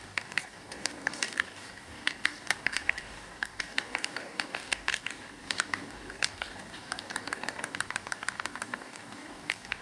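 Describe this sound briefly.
Plastic keys of a Texet TM-502 slider feature phone clicking as they are pressed, single presses mixed with quick runs of presses.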